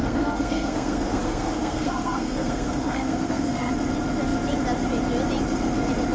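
Small driverless street sweeper running with a steady mechanical hum, its side brushes lowered onto the road.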